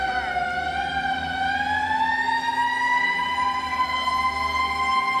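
A siren wailing, its pitch climbing slowly for about three seconds and then holding steady, over a low rumble that fades about four and a half seconds in.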